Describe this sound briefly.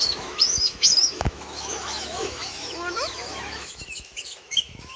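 A troop of rhesus macaques squeaking and chattering while they scramble for biscuits.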